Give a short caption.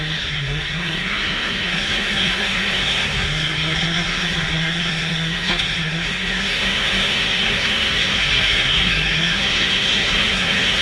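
Snowmobile engine running on the move, its pitch stepping up and down again and again as the throttle changes, over a steady high hiss.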